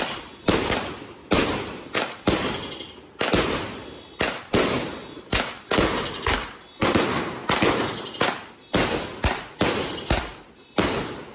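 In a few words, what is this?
firework cake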